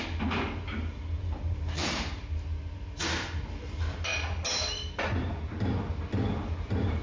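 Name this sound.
spindle moulder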